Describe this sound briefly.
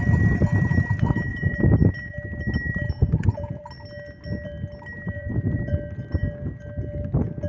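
Neck bells on walking Kankrej cattle ringing in a continuous jangle of several held tones, over uneven low rumbling noise.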